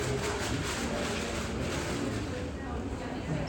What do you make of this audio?
Soundscapes > Indoors
iPhone 6 stereo recording of Dutch walla in a busy bookshop. Cash register can be heard.